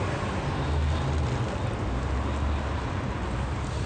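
Street background noise: a steady low rumble of passing traffic.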